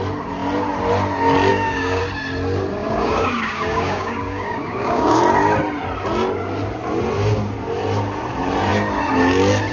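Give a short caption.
Muscle cars doing burnouts and donuts, more than one at a time: engines revving up and down again and again, with tires squealing and skidding on the asphalt.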